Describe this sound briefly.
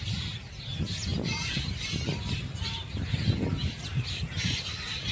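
Birds chirping and calling all through, many short overlapping chirps from several birds at once. Underneath is a low wind rumble on the microphone that swells a couple of times.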